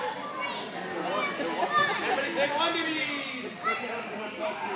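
Children's and adults' voices talking and calling out over one another in a large hall.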